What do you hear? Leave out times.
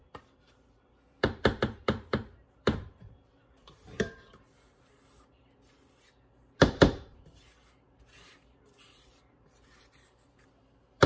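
A cake pan full of pound cake batter banged down on a countertop over and over to settle the batter: a few softer knocks.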